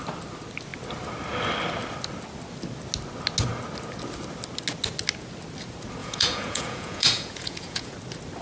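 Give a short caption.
Steel hook pick and tension wrench working the pins of a six-pin brass ERA euro cylinder: scattered sharp metallic clicks and taps.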